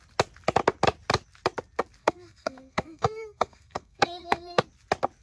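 Small hand drum beaten by a child in quick, uneven strokes, with the child singing two short high phrases over it, one in the middle and one near the end.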